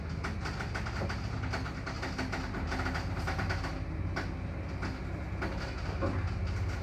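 Old lift car travelling upward in its shaft: a steady low rumble and hum from the running drive, with irregular clicking and rattling of the car. The car has no inner door, so it runs open to the shaft wall.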